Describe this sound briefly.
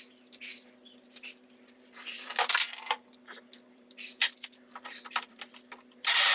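Metal clinks, clicks and knocks as a corded drill with a square-hole drill adapter is handled and clamped into a bench vise.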